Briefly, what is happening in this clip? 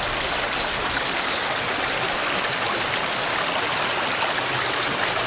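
Mountain stream flowing over and between rocks: a steady rush of running water.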